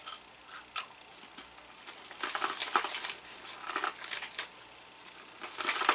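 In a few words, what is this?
snack wrapper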